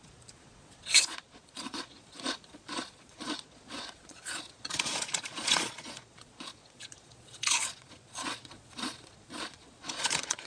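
Crisp SunChips being crunched and chewed in short, irregular crunches, with the crinkle of the foil chip bag as a hand reaches into it. The crunches come loudest in two clusters, about halfway through and near the end.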